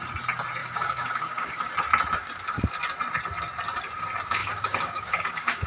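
Chopped onions frying in mustard oil in a kadai, a steady sizzle full of small crackles, with a few light taps of a spoon against a bowl.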